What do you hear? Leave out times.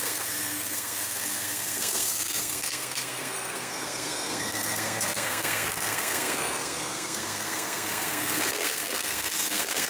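Shark upright vacuum cleaner running steadily over a shag rug, with crunching and rattling now and then as hidden debris in the pile is sucked up.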